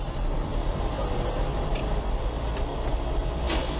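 A moving car's engine and tyre rumble heard from inside the cabin by a dash camera: a steady low drone, with a few faint ticks near the end.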